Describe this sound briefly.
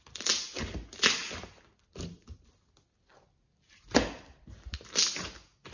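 Hands stretching, squeezing and poking a large glossy slime, making sticky squishing noises in irregular bursts with a few short pauses.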